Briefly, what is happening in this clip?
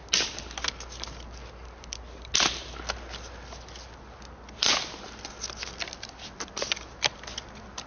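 Sticks being snapped by hand.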